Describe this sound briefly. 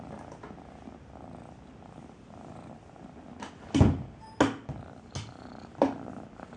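Domestic cat purring steadily, heard close up. A handful of sharp knocks cut through it.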